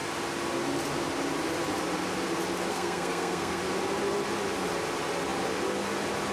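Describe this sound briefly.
City transit bus heard from inside the passenger cabin: a steady drone and hiss of engine, drivetrain and ventilation.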